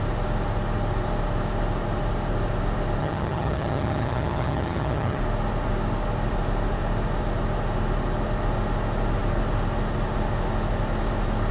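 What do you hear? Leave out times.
Steady drone of a light aircraft's engine heard inside the cockpit in cruise descent.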